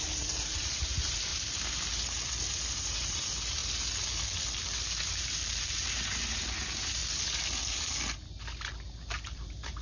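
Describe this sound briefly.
Garden hose spraying water onto concrete stepping stones, washing play sand down into the joints between them.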